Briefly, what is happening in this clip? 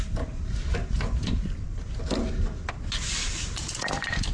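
Hammer driving a punch against the PTO shaft cap and housing of a Ferguson TEF20 tractor, in quick runs of sharp metal knocks, to loosen the cap over a failed PTO seal.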